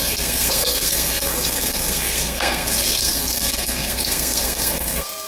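Kitchen faucet sprayer running a light spray of water over a computer logic board and into the sink, rinsing off the vinegar used to clean corrosion from it. There is a sharp click a little before the halfway point, and the water sound breaks off near the end.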